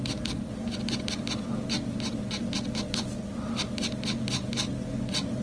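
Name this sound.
ballpoint pen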